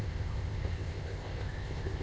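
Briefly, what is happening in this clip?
ZDM-4 narrow-gauge diesel locomotive's engine running steadily, heard from a coach window while the train stands stalled on the climb, unable to pull up the gradient.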